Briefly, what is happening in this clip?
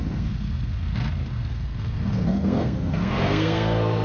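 ATV engine running under loud, rough riding noise.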